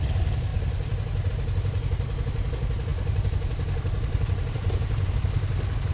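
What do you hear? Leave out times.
Suzuki V-Strom 250's parallel-twin engine running steadily at low revs, a low drone as the bike rolls slowly and comes to a stop.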